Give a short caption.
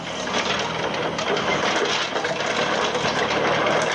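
Yanmar ViO20-3 mini excavator travelling on its tracks: its diesel engine running under a fast, dense rattle and clatter from the track undercarriage.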